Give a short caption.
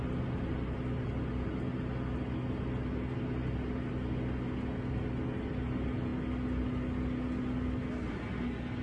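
Haybuster tub grinder running steadily and chopping straw bales: a loud, constant machine drone with a steady hum.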